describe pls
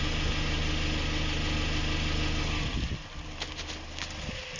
Sound effects > Other mechanisms, engines, machines
Description (Car) "Car Idling: whirring fans, moving pistons, steady but faint exhaust hum. Close-range audio captured from multiple perspectives (front, back, sides) to ensure clarity. Recorded with a OnePlus Nord 3 in a residential driveway in Klaukkala. The car recorded was a Toyota Avensis 2010."